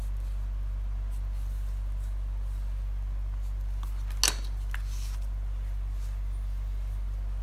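A wooden ruler and a pen handled on paper: faint scratching and rubbing, with one sharp tap about halfway through and a lighter one just after, over a steady low hum.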